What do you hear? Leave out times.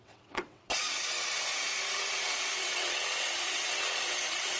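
Air ratchet spinning out the 15 mm nuts on a Pontiac Sunfire's upper motor mount.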